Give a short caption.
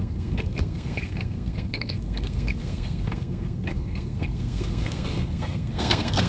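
Close-up chewing and biting of a breaded fried fish sandwich, with many small crunching clicks throughout.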